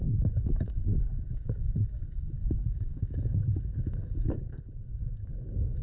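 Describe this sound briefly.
Muffled water noise picked up by a GoPro in its waterproof housing.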